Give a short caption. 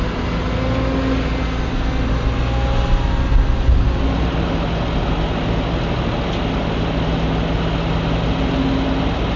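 CAT M314F wheeled excavator's diesel engine and hydraulics working, the hydraulic whine rising and falling as the boom and bucket move.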